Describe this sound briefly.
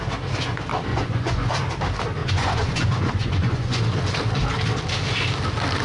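A dog panting.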